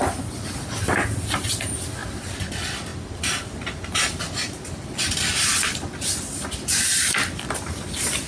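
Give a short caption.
Paper and the pages of a picture book being handled and turned: scattered soft rustles and sharp clicks.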